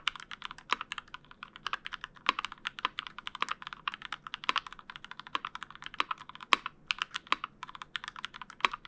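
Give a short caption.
Steady, fast typing on a GSKT-00 custom mechanical keyboard fitted with lubed Fei switches in an aluminium plate, GMK keycaps, and no sound dampening. A dense, even stream of keystrokes.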